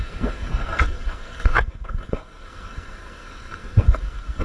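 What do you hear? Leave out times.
Water splashing and gurgling close to the microphone over a steady rushing hiss, with irregular thumps and sharp knocks.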